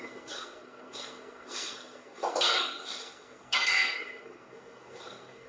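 A pair of 12 kg kettlebells clanking during a two-arm long cycle: two loud metal clanks a little over a second apart near the middle, with short, regular puffs of breath around them.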